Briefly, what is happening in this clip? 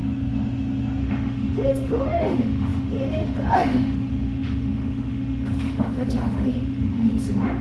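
Dog whining in high, wavering glides while waiting, over a steady electrical hum.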